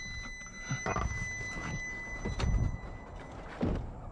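Pickup truck door shut with a loud thunk about three and a half seconds in, after knocks and rustling as someone climbs out of the cab. A steady high tone sounds until just before the door shuts.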